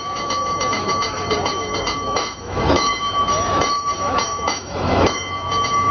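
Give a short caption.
San Francisco cable car bell rung by its overhead pull cord in fast, shifting rhythms: rapid clapper strikes over a bell that rings on without a break.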